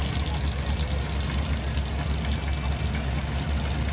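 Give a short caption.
Off-road competition trucks' engines running, a steady low rumble.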